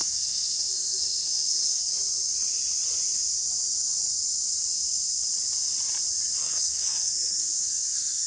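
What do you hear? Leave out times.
A dense chorus of insects buzzing in one unbroken, high-pitched drone at a steady level.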